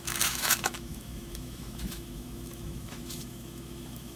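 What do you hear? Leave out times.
Effervescent tablets fizzing faintly in glasses of oil and food-coloured water. Several brief crinkling, rustling handling noises sound over the fizz, and a steady low hum runs underneath.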